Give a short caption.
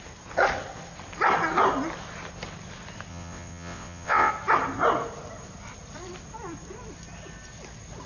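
Cane Corso puppies barking as they play.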